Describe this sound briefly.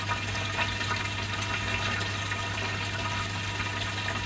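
AEG 8000 Series Lavamat washing machine's drain pump running, pumping water out of the drum: a steady low hum with rushing, gurgling water.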